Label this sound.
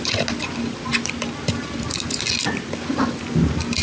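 hand tools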